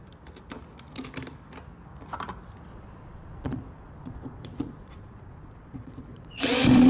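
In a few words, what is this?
drill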